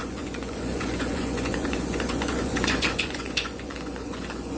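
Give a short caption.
Aerosol spray-paint cans hissing in short bursts and one longer spell, with clusters of sharp clicks and clatter as the cans are handled, over a steady low hum.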